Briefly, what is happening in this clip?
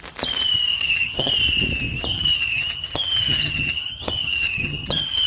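A 325-shot Saturn missile battery firing in rapid succession.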